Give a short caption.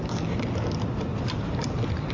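Plastic trim on a car's trunk lid being pressed into place by hand, giving scattered small clicks and creaks.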